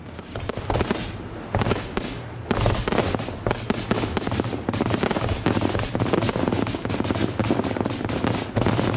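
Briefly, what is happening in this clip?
Fireworks display: aerial shells bursting in a run of sharp bangs.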